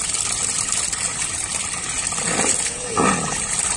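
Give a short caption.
Homemade submersible water pump driven by a 555 DC motor running in a tub, its jet gushing and splashing steadily into the water.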